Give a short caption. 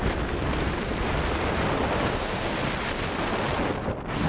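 Wind buffeting the microphone of a camera riding in a moving car, over road and engine rumble.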